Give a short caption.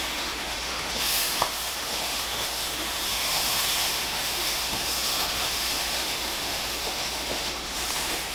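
Crab curry sizzling in a pan on a hot stove as it is stirred with a wooden spoon, the drumstick leaves just mixed in. Three sharp knocks of the spoon against the pan.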